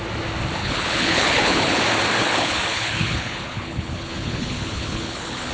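Strong wind buffeting the microphone over a choppy sea, with the rush of waves; a gust swells about a second in and eases again after about three and a half seconds.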